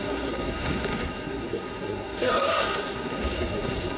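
Many voices talking at once in a large hall. About two and a half seconds in, one voice gives a loud, rising shout.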